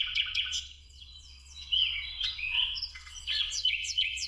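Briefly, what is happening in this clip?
Songbirds singing in a dense chorus of quick chirps, whistles and trills.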